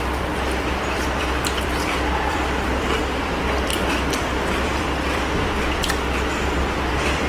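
Fingers mixing and squishing rice on a steel plate, with chewing and a few small sharp clicks, over a steady background hiss and low hum.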